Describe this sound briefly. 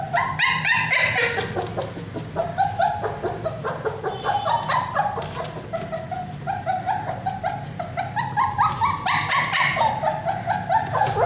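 Puppy whining and yelping almost without pause, a fast string of high whimpering yips that rise and fall in pitch.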